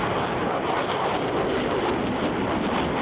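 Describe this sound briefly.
Rockets launched in a salvo from truck-mounted launchers.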